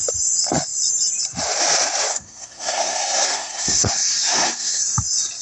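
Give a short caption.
Rustling of leafy undergrowth and footsteps in rubber boots as a person pushes through a cassava patch, with scattered short snaps and knocks of stems.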